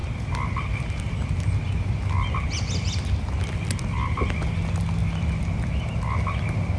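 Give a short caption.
Frogs calling in a chorus.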